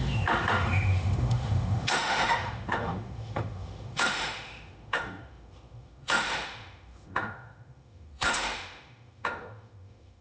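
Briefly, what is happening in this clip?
A steel hammer striking the front steering knuckle of a 2006 Honda Civic Si to shock the lower ball joint loose from the knuckle.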